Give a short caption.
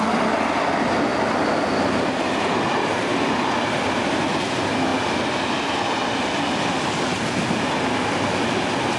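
Guangzhou–Kowloon through train (KTT) passing through the station without stopping: a loud, steady rush of wheels on rail.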